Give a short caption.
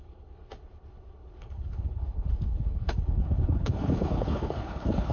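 Honda Acty truck's heater/A/C blower fan being switched on and turned up: a few clicks from the dash controls.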